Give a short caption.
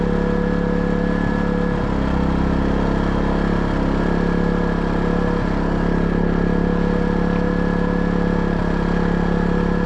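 Plugs and adapters clicking and knocking as they are fitted into a generator's outlet panel.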